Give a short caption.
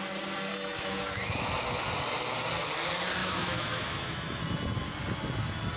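Quadcopter rotors whirring with a steady high whine.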